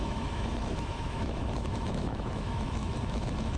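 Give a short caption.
Steady rush of wind on the microphone and tyre noise from a road bicycle rolling along, with a thin steady whine running through it.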